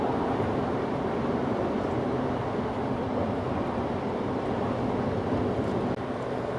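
Steady outdoor background noise: a dense, even rumbling hiss with no distinct events, dipping slightly about six seconds in.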